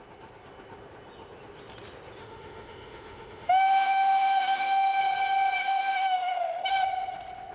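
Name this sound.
steam locomotive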